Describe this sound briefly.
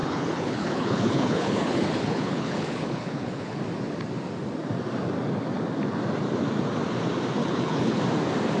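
Small ocean surf breaking and washing up a sandy beach: a steady rush that swells and eases.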